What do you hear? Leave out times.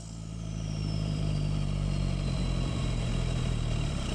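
Chevy Colorado ZR2's 2.8-litre Duramax four-cylinder turbodiesel running on the road.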